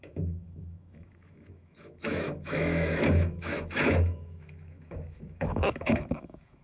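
Cordless impact driver running a screw through a steel E-track rail into the van floor, in one longer run and then a couple of short bursts about two seconds later.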